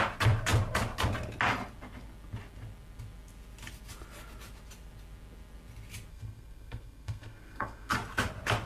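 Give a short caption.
Chef's knife slicing red pepper into strips on a white plastic chopping board.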